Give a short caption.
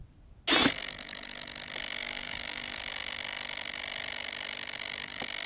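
Model airplane's motor and propeller: two short, loud bursts.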